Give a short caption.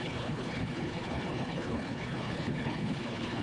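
Avanti West Coast Class 390 Pendolino electric train arriving at the platform.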